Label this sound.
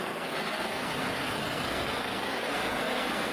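siren, helicopter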